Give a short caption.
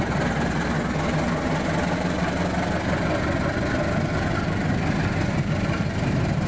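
Diesel-electric locomotive engine running steadily, a loud low drone that holds even without revving up or down.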